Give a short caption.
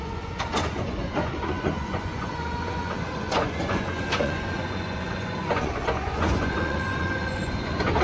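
Automated side-loader garbage truck working a curbside bin: the diesel engine runs and rises in pitch as the hydraulic arm whines, grabbing, lifting and dumping the cart, with repeated clanks and knocks of the cart and arm against the body. An air-brake hiss comes through as well.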